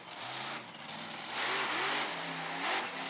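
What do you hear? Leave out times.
Monster truck's engine revving hard again and again, its pitch repeatedly climbing and falling.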